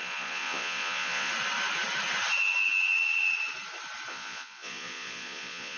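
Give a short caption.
Horizontal band sawmill cutting a large squared timber block: a steady high hiss of the blade through the wood.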